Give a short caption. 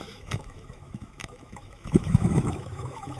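Scuba diver breathing through a regulator underwater.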